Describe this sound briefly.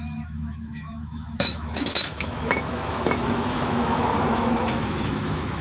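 Metal starter-motor parts clinking and knocking against each other as they are handled and fitted together.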